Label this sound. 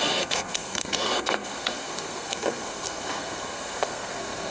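clicks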